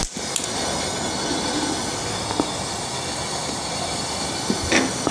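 A pneumatic quick-connect coupler snaps onto the air fitting with a sharp click and a second lighter click. Then comes a steady faint hiss of compressed air at about 20 to 40 PSI feeding into the engine's cylinder, with a few faint ticks near the end.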